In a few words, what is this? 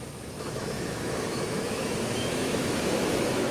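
car engine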